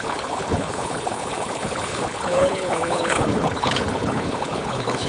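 Natural gas seeping up through muddy water in a small pit, bubbling with a dense crackle of small pops. A voice is heard faintly about halfway through.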